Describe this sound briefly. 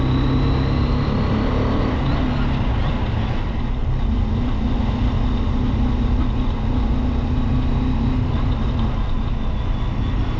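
Junak motorcycle running at a steady road speed, its engine mixed with wind rush.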